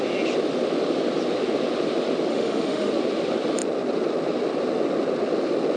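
Steady cabin drone of a Cessna's piston engine, propeller and airflow in flight, an even rushing noise with no change in pitch. One short click about four seconds in.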